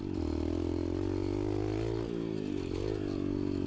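Dirt bike's single-cylinder engine running hard under changing throttle while riding a trail. Its pitch rises and falls, dipping briefly about two seconds in and again about three seconds in.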